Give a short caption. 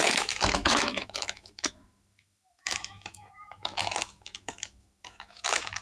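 Plastic and foil candy wrappers crinkling and tearing as they are snipped with small scissors and pulled open, in irregular bursts with short pauses.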